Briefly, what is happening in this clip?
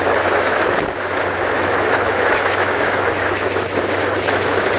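Steady road and wind noise from a vehicle driving across a bridge.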